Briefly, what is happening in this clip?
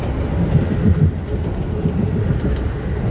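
Amtrak Pennsylvanian passenger train running, heard from inside the coach as a steady low rumble.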